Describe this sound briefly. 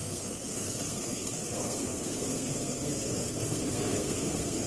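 Electric arc welding an overhead steel butt joint, the arc burning as a steady noisy hiss without a break.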